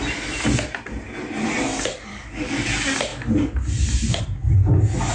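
Hand air pump being worked in repeated strokes, air hissing through it with plastic rubbing and knocking, as it inflates a pool float.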